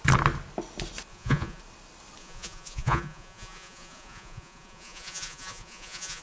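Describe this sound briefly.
Steamed sweet potato pieces dropped one by one into a wooden bowl with soft thuds.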